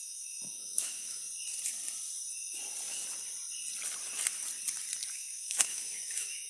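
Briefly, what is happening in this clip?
Rainforest insect chorus.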